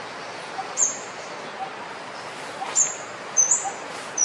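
A small bird chirping: short, high chirps every second or so, coming quicker near the end, over a steady background hiss.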